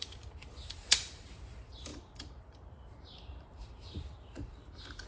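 Scattered light metallic clicks and taps of a socket wrench and extension being worked on the raw-water pump's cover screws, with one sharp click about a second in.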